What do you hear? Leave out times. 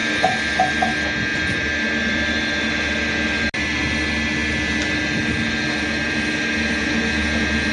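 Electric motor of a motorcycle cylinder boring machine running steadily with a constant whine, with a few light metal knocks as a cylinder is handled and set in it.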